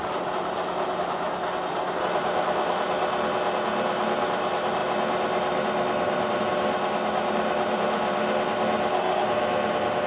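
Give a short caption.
Clausing metal lathe running, its carbide tool turning down a bar of hard steel.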